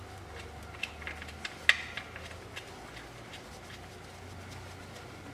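Light clicks and rubbing as a transmission breather plug is screwed back in by hand, with the sharpest click about two seconds in, over a steady low hum.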